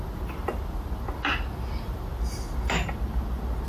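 Two sharp metallic clicks about a second and a half apart, with a few lighter ticks, as small motorcycle gearbox parts are handled and knocked together while the selector mechanism is stripped.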